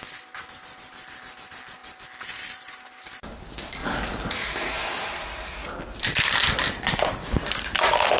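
Aerosol spray can of clear coat hissing in short bursts, then a run of clicks and rattling as the can is handled.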